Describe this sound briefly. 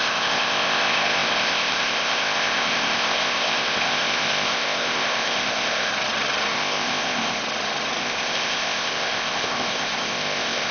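Doctor helicopter running on the ground with its main rotor turning ahead of take-off: a steady turbine whine and rotor noise.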